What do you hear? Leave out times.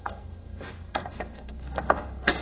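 Wrench tightening the nuts on a steel garage-door hinge that carries a newly replaced roller: irregular sharp metal clicks and knocks, over a low steady hum.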